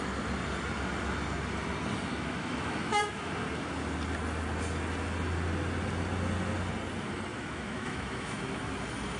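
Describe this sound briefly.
Heavy diesel trucks, among them a Scania tractor pulling a refrigerated box trailer, passing on a highway.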